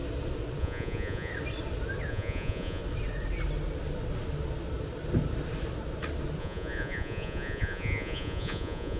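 Small songbirds chirping in short scattered calls over a steady low rumble of town background noise, with a single sharp knock about five seconds in.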